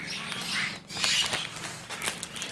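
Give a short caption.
A flock of common mynas chattering and calling while feeding, with wings flapping as birds take off and land. The sound breaks off briefly a few times.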